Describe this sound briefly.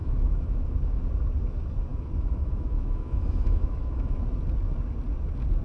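A car's road and engine noise picked up inside the cabin by a dashcam: a steady low rumble with no distinct events.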